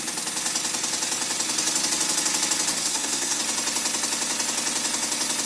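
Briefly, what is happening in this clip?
Small single-cylinder model steam engine running on compressed air.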